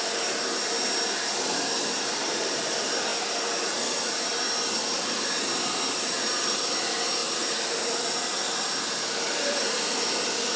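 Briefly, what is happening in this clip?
Worx WG520 corded electric leaf blower running steadily, blowing water off a freshly rinsed car engine bay to dry it: a constant rush of air with a steady whine.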